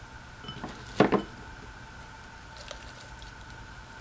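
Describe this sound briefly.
Hands stuffing peaches and onion into the cavity of a raw whole chicken on a cutting board: quiet handling sounds.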